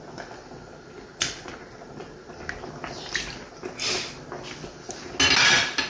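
Cooking utensils clinking and scraping against a frying pan of creamy sauce, with a short loud clatter near the end.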